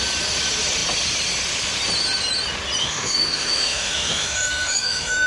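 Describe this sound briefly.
Train of SNCF passenger coaches rolling past along a platform.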